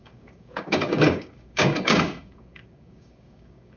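Plastic freezer basket of an LG refrigerator being set into its pulled-out drawer frame, knocking and scraping in two short clusters about one and two seconds in, with a light click after.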